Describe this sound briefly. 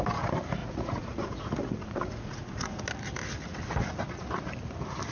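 Picture book being handled and opened: faint paper rustling and soft flips of the cover and page.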